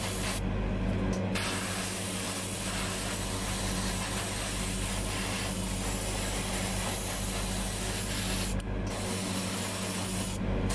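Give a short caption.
Airbrush spraying paint, a steady hiss that stops briefly a few times and starts again, over a steady low hum.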